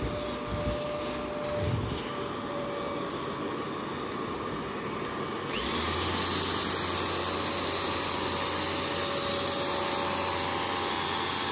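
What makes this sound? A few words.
vacuum cleaner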